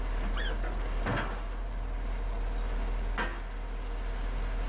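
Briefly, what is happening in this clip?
A timber truck's engine runs steadily while logs are loaded, with several sharp wooden knocks scattered through it as logs are set down.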